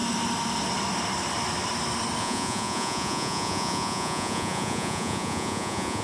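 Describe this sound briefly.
Mount Washington Cog Railway locomotives running close by: a steady engine drone with a strong hiss across the high end.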